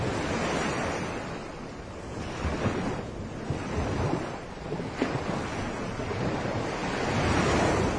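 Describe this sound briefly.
Sea surf: waves breaking and washing ashore in about four slow swells of rushing noise.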